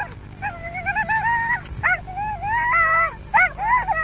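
A dog whining in long, high-pitched cries, then giving a few short yelps near the end. It is the eager whining of a coursing dog held back by its collar while others run a hare.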